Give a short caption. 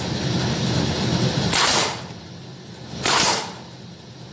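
Wooden parts being handled and knocked on a plywood workbench.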